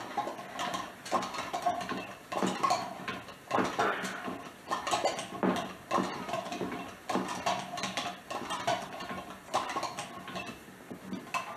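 1915 hand-cranked glass-jar butter churn being turned: its metal gears and paddle clink and knock against the jar about once a second, with a faint squeak between. The cream inside is still runny, not yet turned to butter.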